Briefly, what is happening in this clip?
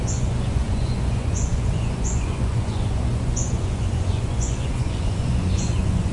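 Birds chirping in the trees.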